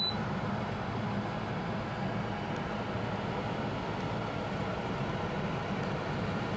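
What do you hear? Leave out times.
German Pool halogen cooking pot running with its fan whirring.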